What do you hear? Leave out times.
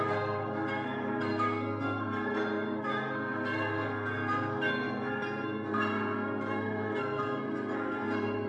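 Church bells of St Andrew's parish church, Luqa, cast by Prospero Barigozzi of Milan in 1928, rung in a solemn peal. The bells hang fixed, and hand-swung clappers strike them in a rapid, unbroken stream of overlapping strikes with long ringing tones.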